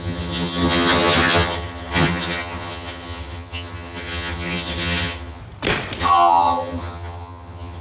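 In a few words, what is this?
leaf rustling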